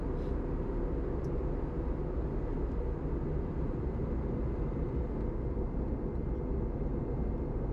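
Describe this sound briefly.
Airbus A320 cabin noise in cruise: the steady, deep rush of airflow and engines heard from a window seat, even and unbroken throughout.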